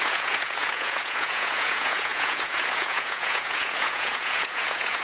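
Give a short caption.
Large crowd of about a thousand people applauding steadily, a dense patter of many hands clapping.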